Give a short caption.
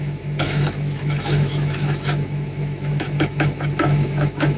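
A spoon clicking and scraping against a plastic mixing bowl as a thin batter of coconut milk and cornstarch is stirred to dissolve the starch.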